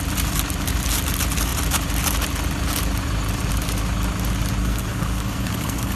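A vehicle engine idling steadily close by, a constant low hum, with the crinkling of a plastic bag being handled over it.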